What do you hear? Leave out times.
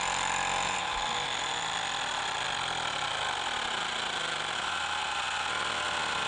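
Fanttik X8 cordless tire inflator's compressor running steadily under load, pumping a bicycle tire up toward 65 PSI.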